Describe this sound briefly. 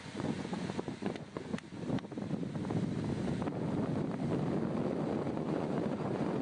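Wind blowing across the microphone aboard a motorboat moving at speed, over the rush of water and the boat's running. Gusty and uneven.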